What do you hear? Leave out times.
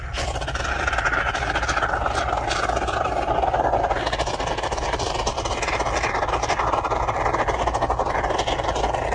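Aerosol can of expanding spray foam dispensing through its straw nozzle into a wall gap.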